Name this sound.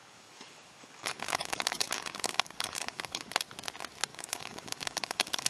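campfire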